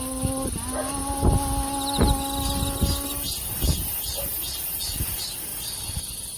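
Crickets chirping in a steady repeating pattern over a constant high insect hiss. A singing voice holds two long notes through the first half and then stops, with a few soft thumps among them.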